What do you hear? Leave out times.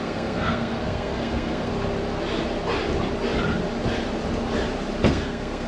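Steady machine drone with a low hum from pig-barn equipment.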